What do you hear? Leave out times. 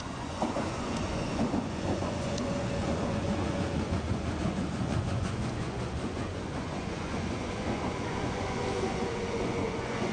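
East Rail Line SP1900 electric multiple-unit train running into a station platform and slowing to a stop, with steady rolling rumble and wheel clatter.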